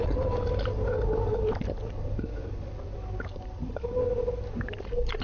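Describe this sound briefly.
Close-miked mouth sounds of a person drinking water from a glass jug: swallows, small wet clicks and lip sounds, with held hummed tones between sips, cooling a mouth burned by very spicy ramen.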